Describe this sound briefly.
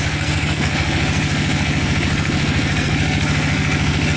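Sawmill band saw running, its blade cutting lengthwise through a dry teak log.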